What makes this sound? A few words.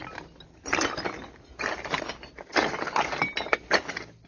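footsteps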